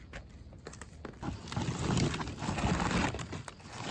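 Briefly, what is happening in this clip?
Dry fallen leaves crackling and rustling on and off as gloved hands rummage through the leaf litter and the forager moves about on it.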